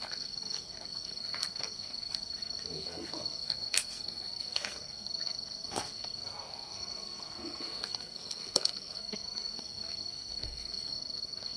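Crickets chirring in a steady, even high pitch, with a few sharp light clicks scattered through.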